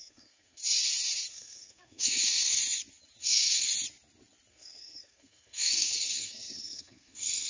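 Common myna nestlings begging: a run of harsh, hissing rasps, each about a second long, repeating about once a second with short gaps.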